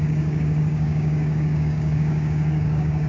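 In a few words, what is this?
fire engine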